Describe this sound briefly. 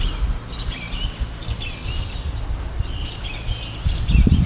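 Small songbirds chirping and singing.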